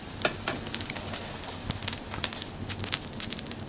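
Hot oil crackling faintly in a flat frying pan as a noodle pancake fries, with irregular small pops and a few sharper ones.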